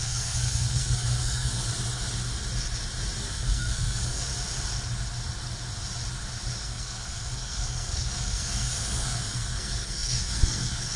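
Air rushing over the camera microphone of a paraglider pilot in flight: a steady hiss over a low rumble, with one brief bump a little before the end.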